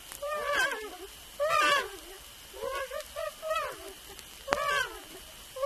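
A young child's high voice in short syllables that rise and fall in pitch, about six of them, over the steady hiss of an old 1955 record.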